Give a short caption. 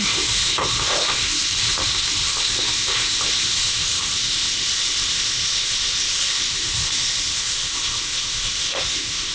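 Diced chicken, onion and bell peppers sizzling in oil in a nonstick wok, turned with a wooden spatula that scrapes and taps against the pan.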